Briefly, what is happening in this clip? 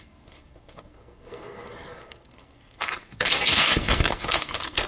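Blue masking tape being handled and pressed down.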